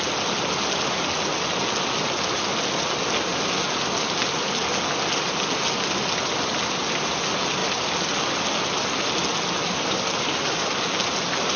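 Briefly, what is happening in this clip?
Steady rain falling: an even hiss with the odd sharper drop standing out.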